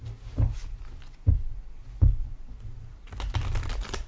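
A deck of tarot cards shuffled by hand, the cards snapping and sliding against each other: a few separate strokes about a second apart, then a quicker run of shuffling near the end.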